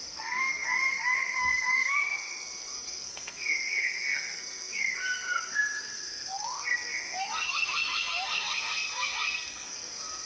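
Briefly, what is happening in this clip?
Rainforest ambience: a steady high-pitched insect drone.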